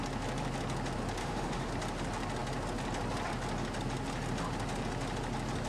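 LeBlond 1610 Servo Shift heavy-duty engine lathe running under its 20 HP motor drive, the headstock gearing and 15-inch four-jaw chuck spinning at speed. It is a steady, loud mechanical running noise with a constant low hum underneath.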